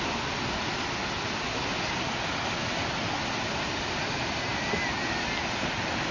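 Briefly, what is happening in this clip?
Presque Isle River rapids and small falls pouring over rock ledges.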